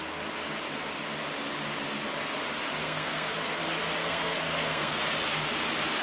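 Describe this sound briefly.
Super Farm class John Deere pulling tractor's turbocharged diesel running wide open as it drags the weight-transfer sled.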